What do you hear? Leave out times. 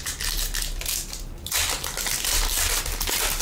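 Foil wrapper of a Panini Contenders basketball card pack being torn open and crinkled by hand.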